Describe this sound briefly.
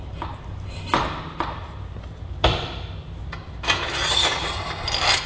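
Metal exhaust downpipe clinking and knocking against the engine and frame as it is slid up into place at the cylinder-head exhaust studs.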